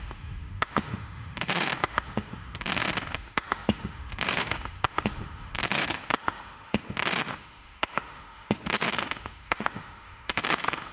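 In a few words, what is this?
fireworks cake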